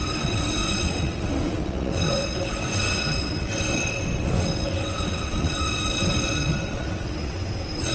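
Waterloo & City line 1992-stock tube train pulling out of the platform, its wheels squealing in several stretches of high, steady ringing tones over the low rumble of the moving cars.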